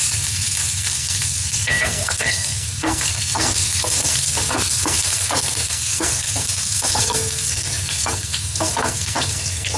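Chopped garlic sizzling in hot oil in a nonstick pan, a steady hiss, while a wooden spatula stirs it with many irregular taps and scrapes against the pan.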